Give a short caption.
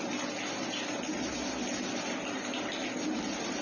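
Steady background hiss with a faint hum, over which a graphite pencil makes faint, short scratching strokes on paper as grass is hatched in.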